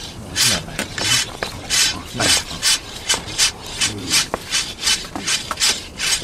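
A knife blade being sharpened on a whetstone: rhythmic rasping strokes, about two a second.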